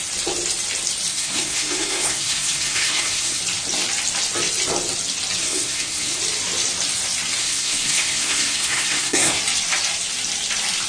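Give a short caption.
Marinated chicken pieces deep-frying in hot oil in a steel kadai: a steady, high sizzle, with a metal slotted spoon scraping and tapping the pan now and then.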